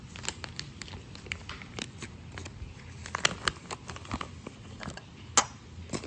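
Plastic cat-food packet crinkling and rustling as it is handled and emptied into a ceramic bowl, with scattered small clicks and one sharper click near the end.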